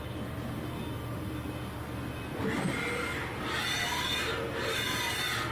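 2001 Haas VF-3 CNC vertical machining center running with a steady hum. From about two and a half seconds in come several whines that rise and fall in pitch, one after another.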